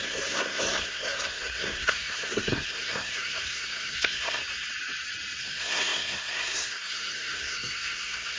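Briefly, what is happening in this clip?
A person eating from a bowl with chopsticks: scattered chewing and slurping with occasional small clicks, over a steady high hiss.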